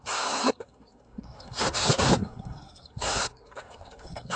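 DeWalt cordless drill/driver run in four short bursts, driving wood screws into lumber.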